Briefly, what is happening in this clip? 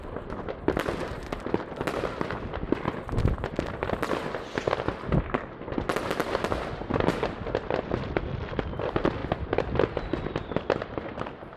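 Many fireworks going off at once all across town: bangs and crackling follow one another continuously, with no pause.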